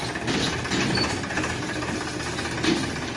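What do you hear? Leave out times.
Powertrac Euro 50 tractor's diesel engine running steadily at low revs as it reverses a hitched tipping trolley, with a few short knocks from the trolley and hitch.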